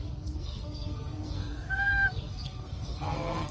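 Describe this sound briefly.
Scattered farmyard fowl calls.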